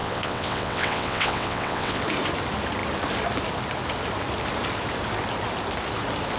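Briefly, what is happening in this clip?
Steady hiss of rain, with scattered sharp ticks of single drops through it.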